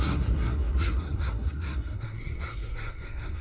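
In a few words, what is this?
breathing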